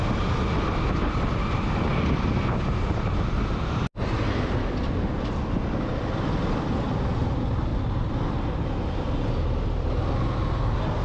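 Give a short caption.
Steady engine and road rumble of a moving vehicle on a road.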